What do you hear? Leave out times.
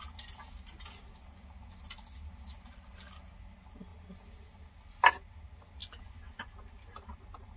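Scattered light clicks and taps of kitchen handling (small bowls, a spoon and a pan on a stovetop) as cabbage is seasoned.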